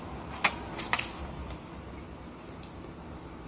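Eating sounds from a person eating with her fingers: a few sharp clicks and smacks a little over half a second in, and fainter ticks near the end.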